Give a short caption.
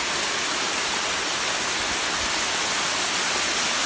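Steady rushing of falling water from small waterfalls and a cascading stream, an even hiss with no breaks.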